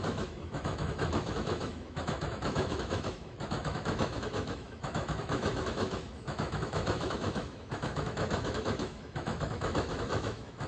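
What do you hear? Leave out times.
Norfolk Southern covered hopper cars rolling past close by: a loud, steady clatter and rumble of steel wheels on the rails.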